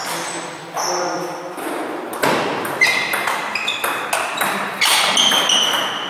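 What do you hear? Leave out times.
Table tennis rallies: the ball clicking off the bats and pinging on the table in a hollow-sounding sports hall, in quick strings of sharp ticks with short pauses between points. Two longer, louder stretches of voices or noise in the hall come in between.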